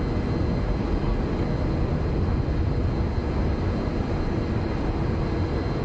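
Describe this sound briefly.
Steady low rumble of outdoor street background noise, even throughout with no distinct events.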